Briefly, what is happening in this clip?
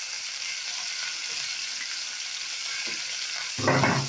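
Chicken pieces frying in hot oil in a frying pan. A few clicks and knocks come first.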